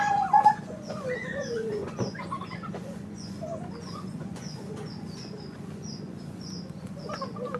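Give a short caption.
Birds and chickens calling.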